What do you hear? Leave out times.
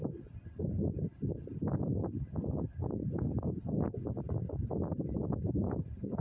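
Wind buffeting the phone's microphone in gusts, a loud, uneven rumble that surges and eases with crackling spikes.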